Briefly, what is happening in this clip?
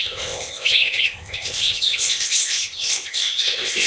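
A flock of budgerigars chattering and chirping continuously, with occasional low thumps and wing flutters.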